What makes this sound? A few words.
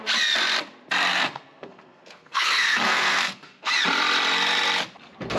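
drill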